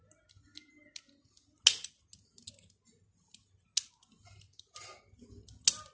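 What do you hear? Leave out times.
Small plastic clicks and taps from handling a juicer's push-button switch strip as its plastic button caps are pulled off and worked over for cleaning.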